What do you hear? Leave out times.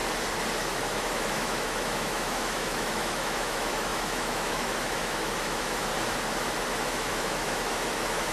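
Steady rushing and hissing of a ship's wake: water churned up behind the stern, an even, unbroken noise.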